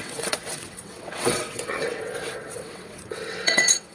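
Socket wrench working the bolts of a rusty rear brake caliper: scattered metal-on-metal clicks, knocks and scraping. Near the end comes a short, bright, ringing metal clink, the loudest sound.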